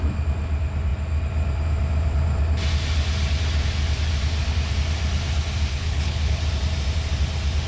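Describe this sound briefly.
Approaching freight train led by EMD GP40-2LW and GP40 diesel locomotives, their engines giving a steady low rumble.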